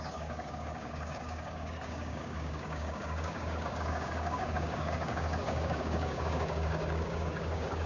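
Heavy engine of a harvesting machine running steadily with a low, pulsing rumble, growing a little louder about three and a half seconds in.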